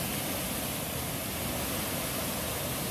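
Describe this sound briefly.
Muddy floodwater of a swollen river rushing and churning steadily around tree trunks and debris.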